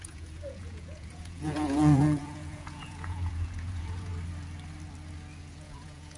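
A bumblebee buzzing as it flies among flowers, a steady hum that grows loud and wavers in pitch for about half a second, about one and a half seconds in, as it passes close.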